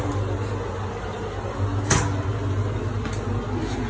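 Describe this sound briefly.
Steady low hum.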